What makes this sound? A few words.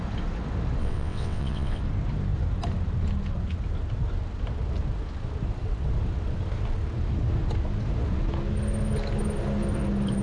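wind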